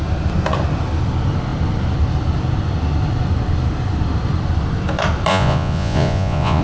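Plastic toiletry bottles clacking as they are picked up from and set back into a sink-side amenity tray. The loudest knock comes about five seconds in, as a bottle goes back into its holder. A steady low hum runs underneath.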